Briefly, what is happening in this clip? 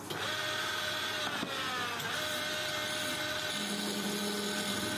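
Wood lathe running while a hand-held turning chisel cuts a spinning wooden spindle.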